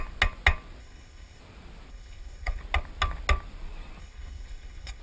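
A mallet tapping a wooden block held against a cotter pin leg at a propeller shaft's castle nut, bending the pin over. There are two quick runs of about four sharp taps, each tap with a short ring, then a single tap near the end.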